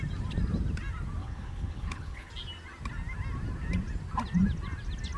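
American bittern giving its booming pumping call: low, hollow gulping notes, with the loudest deep notes coming in the last second and a half. Small birds chirp faintly in the background.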